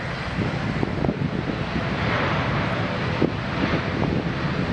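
Boeing 787-8's twin turbofan engines at takeoff thrust during the takeoff roll: a steady jet roar with a rough low rumble, growing slowly louder.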